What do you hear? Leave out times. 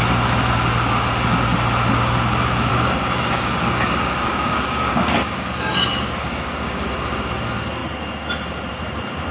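A steady engine drone under a broad rushing noise.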